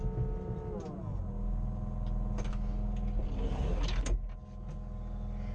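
Kobelco SK55SRX mini excavator's diesel engine running, heard from inside the cab. Its pitch drops a little under one and a half seconds in. Around three and a half to four and a half seconds in there is a rush of hydraulic hiss with a few sharp clicks and a knock as the controls are worked.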